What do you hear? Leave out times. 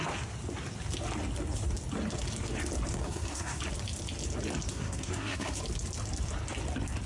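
An African elephant crushing and chewing a whole watermelon: irregular wet crunches and squelches, over a steady low rumble.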